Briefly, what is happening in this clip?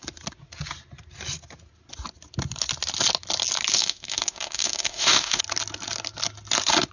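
Foil wrapper of a Topps Fire card pack being torn open and crinkled by hand.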